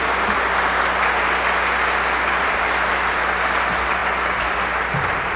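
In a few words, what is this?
applause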